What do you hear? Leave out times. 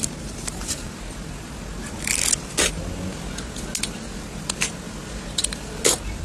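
Handling noise of school supplies.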